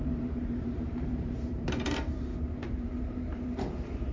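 Steady low rumble and hum of a ferry's machinery on the vehicle deck, with a short metallic clatter about two seconds in and a couple of sharp knocks after it.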